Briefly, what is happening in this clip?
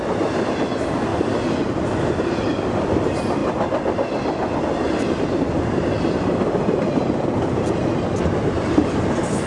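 Intermodal freight train cars (trailers and double-stack containers) rolling past close by, a steady rumble of wheels on rail with regularly spaced wheel clicks.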